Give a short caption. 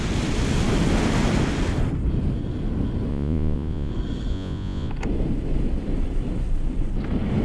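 Wind rushing over an action camera's microphone in tandem paraglider flight: a steady, low buffeting.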